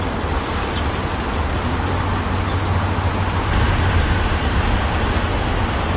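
Steady rush of a fast-flowing river, with a low rumble underneath; it grows a little louder about four seconds in.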